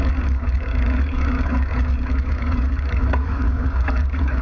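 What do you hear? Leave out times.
Mountain bike rolling along a packed dirt path, heard from a camera mounted by the wheel: a steady low rumble of tyre and frame vibration, with a few small clicks and rattles.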